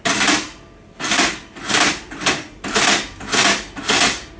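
A metal four-slice toaster worked by hand, giving a run of about seven sharp clacks, roughly two a second.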